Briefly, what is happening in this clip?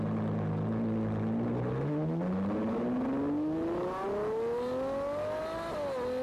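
Ferrari 812 Superfast's naturally aspirated 6.5-litre V12 through a Novitec exhaust. It idles steadily.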